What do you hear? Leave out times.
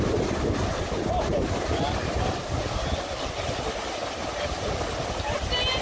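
River rapids rushing steadily, with wind buffeting the microphone.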